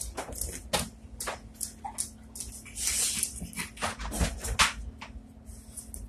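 Dogs' claws clicking and tapping irregularly on a hardwood floor, with a short breathy sniffing rush about three seconds in as the dog noses at the cat.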